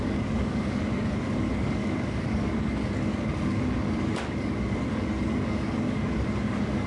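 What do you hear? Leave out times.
Steady mechanical background drone with a constant low hum, with a few short light clicks and taps from food being handled on the counter.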